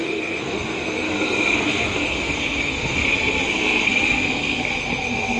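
JR East E235 series 1000 train with a Mitsubishi SiC VVVF inverter decelerating as it comes in. The motor whine falls steadily in pitch over the rumble of the wheels on the rails, with a steady high squeal on top.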